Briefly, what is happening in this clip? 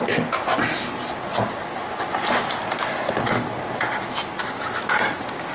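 A small screwdriver and hands working on the plastic shell of a Silicon Power Rugged Armor A30 external hard drive case: scattered clicks, taps and scrapes as the case is pried and unscrewed, tiny screws are set down and the shell is opened. A few longer scrapes stand out among the clicks.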